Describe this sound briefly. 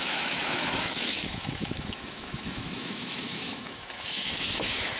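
Wind buffeting the microphone.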